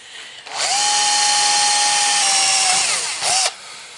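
Cordless drill with a 1/8-inch bit drilling a pilot hole through a thin metal chassis: a steady motor whine for about two seconds that winds down, then a brief second burst of the drill.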